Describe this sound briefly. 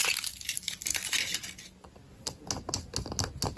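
Thin foil wrapper of a Kinder Surprise chocolate egg handled and peeled off by hand.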